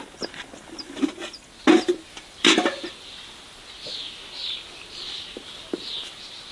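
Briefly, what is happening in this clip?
Rural outdoor ambience: birds chirping.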